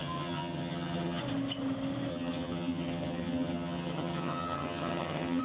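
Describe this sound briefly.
JCB 260T compact track loader's diesel engine running as the machine drives about on its tracks, the engine speed rising and falling, with knocks and rattles from the machine.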